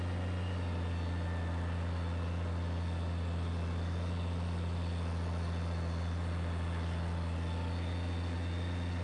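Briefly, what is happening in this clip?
Tractor diesel engine running steadily under load while pulling a disc harrow, heard from the driver's seat.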